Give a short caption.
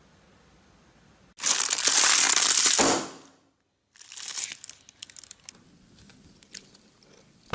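Slime being handled.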